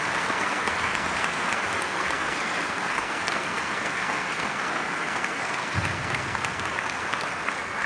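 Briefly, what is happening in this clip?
A congregation applauding.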